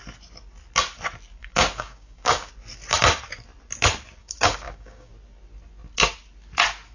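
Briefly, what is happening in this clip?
Pre-cut pieces being pressed out of a printed puzzle-kit board, each one coming free with a sharp snap.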